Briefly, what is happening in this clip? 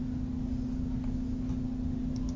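A steady low electrical hum runs on the recording.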